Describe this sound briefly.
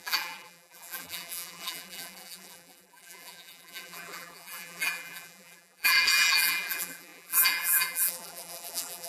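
Small wire brush scrubbing the coiled resistance-wire heating element of an old fan heater, the metal coils scraping and rattling.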